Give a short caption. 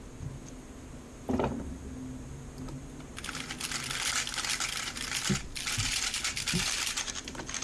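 Rubik's-type 3x3 speedcube being turned quickly by hand: a few separate clicks and knocks.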